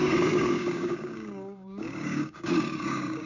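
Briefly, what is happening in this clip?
Big cat roars standing in for a jaguar.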